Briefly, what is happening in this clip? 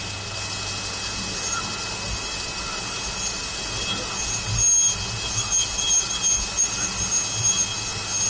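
High-speed dental handpiece with a diamond bur cutting an upper front tooth for a crown preparation.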